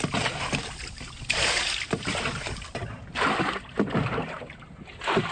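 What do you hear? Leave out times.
Water being bailed out of the bottom of a flat-bottomed metal boat with a cut-off plastic jug.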